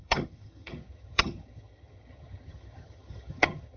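Hammer striking a caulking iron, driving oakum into a wooden deck seam: four sharp knocks, three in quick succession and then one more after a pause of about two seconds.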